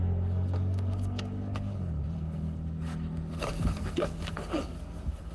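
A low, steady hum for the first two seconds or so, then a sharp click and a few short, falling calls from an African pied crow.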